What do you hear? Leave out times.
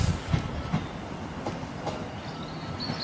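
Rumble of a train running away along the track after passing through at speed.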